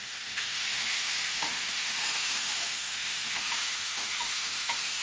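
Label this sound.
frying fish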